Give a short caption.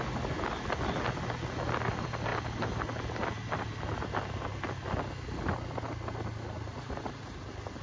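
Motorcycle engine running under way, heard from on the bike.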